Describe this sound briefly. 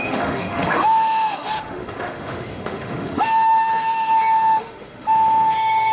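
A train whistle sounds one steady note in several blasts.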